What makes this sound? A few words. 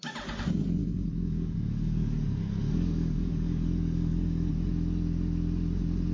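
motorcycle engine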